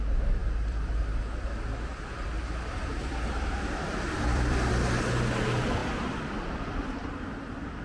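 A car passing along the street: its tyre and engine noise builds, is loudest about halfway through, then fades away.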